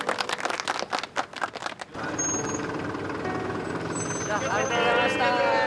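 A crowd clapping for about two seconds, which cuts off suddenly. After that a small flatbed truck's engine runs steadily at idle while people talk.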